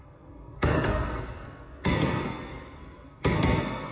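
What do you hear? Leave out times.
Racquetball rally.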